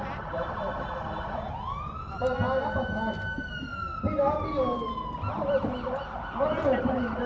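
Ambulance siren sounding one long wail: it rises about one and a half seconds in, holds, then slides slowly down, over the murmur of crowd voices.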